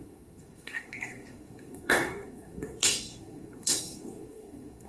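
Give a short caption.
Hands squeezing sticky slime out of a thin plastic cup: irregular sharp pops and crackles of the slime and the cup.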